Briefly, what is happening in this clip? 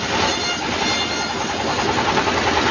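Stationary diesel engine running a sawmill saw.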